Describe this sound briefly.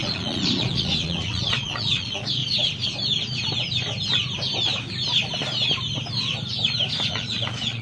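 A flock of chickens feeding: hens clucking and a dense, continuous chatter of chicks peeping.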